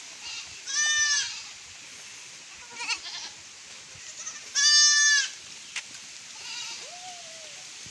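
Goats bleating: two loud, high-pitched bleats, about half a second in and about four and a half seconds in, each lasting about half a second, with fainter calls between them and a single sharp click just after the second bleat.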